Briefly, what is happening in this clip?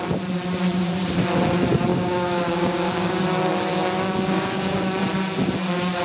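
Camera drone's propellers and motors running in flight, heard close up: a steady multi-tone drone whose pitch wavers slowly as it manoeuvres, over a thin, steady high whine.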